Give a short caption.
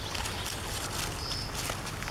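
Outdoor ambience with a steady low rumble of wind on the microphone and several short, faint high bird chirps. Faint scattered clicks and rustles come from hands working a plastic plant clip onto a tomato stem.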